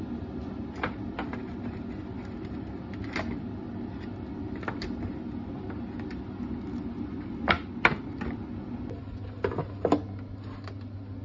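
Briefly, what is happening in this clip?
Steady hum of a running kitchen appliance, with scattered sharp clicks and taps of a foil baking tray and bread being handled.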